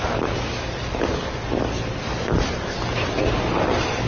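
Figure skate blades on rink ice as a skater pushes off and glides, a short scrape with each of about four strokes, over a steady low hum.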